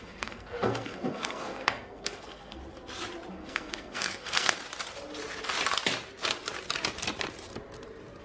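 Paper food parcel being untied and unwrapped: the string tugged off and the printed paper wrapper rustling and crinkling, with irregular small clicks and scrapes. A dull knock at the very start is the loudest sound.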